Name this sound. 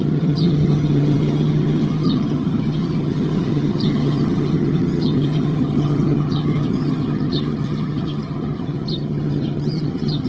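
bird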